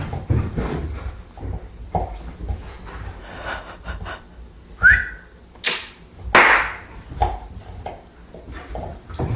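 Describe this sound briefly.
A pit bull's claws clattering fast on a hardwood floor as it runs after a frisbee, in two long stretches of rapid clicking.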